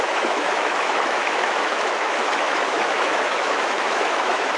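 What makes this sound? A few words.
stream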